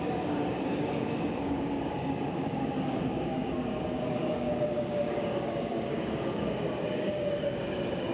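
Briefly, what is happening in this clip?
Electric commuter train running along a platform track. Steady rumble of wheels on rail sits under its motors' whine, which falls slowly in pitch as the train slows.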